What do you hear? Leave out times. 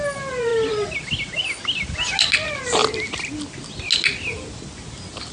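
Puppy whining and whimpering in many short, falling cries. Several sharp clicks come through among them.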